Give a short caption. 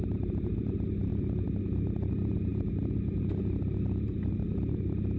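Motorcycle engine idling steadily, heard close up from a camera mounted on the bike.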